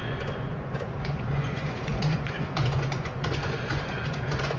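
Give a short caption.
Irregular clicking of a computer keyboard and mouse over a steady low electrical hum.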